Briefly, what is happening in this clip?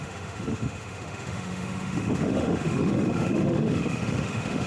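A vehicle engine running, with uneven low rumbling.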